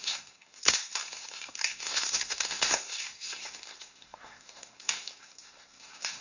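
Plastic shrink wrap on a trading card deck box crinkling and crackling as fingers pick at and pull on its tear strip, which seems stuck. A few sharp clicks among the crackling, the loudest near the end.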